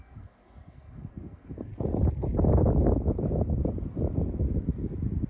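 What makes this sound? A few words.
wind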